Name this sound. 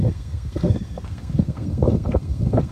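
footsteps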